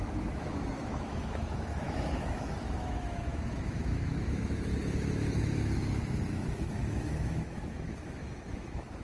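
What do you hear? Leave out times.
City street traffic: cars passing on a multi-lane road.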